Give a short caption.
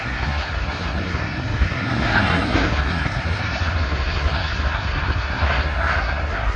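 United Airlines Boeing 787-9 jet engines at takeoff thrust during the takeoff roll and lift-off: a deep rumble with a faint falling whine.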